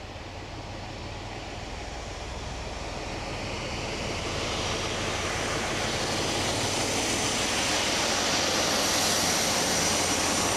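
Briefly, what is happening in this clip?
BR 'Peak' diesel-electric locomotive working under power.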